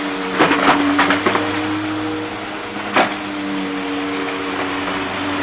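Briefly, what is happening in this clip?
Upright vacuum cleaner running with a steady motor hum, sucking up crunchy debris and plastic bottle caps from a carpet. The debris makes sharp clicks and rattles as it goes up.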